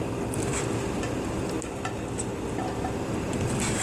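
Cauliflower florets dropped a few at a time into a steel pot of boiling water, landing with small irregular splashes and taps, the loudest cluster near the end, over a steady hiss.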